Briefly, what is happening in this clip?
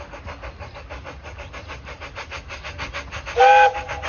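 A narrow-gauge steam train running with a fast, even rhythm, growing steadily louder as it approaches.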